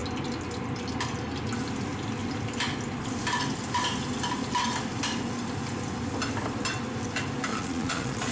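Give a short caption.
Butter sizzling in a wide metal pan as chopped onion fries in it.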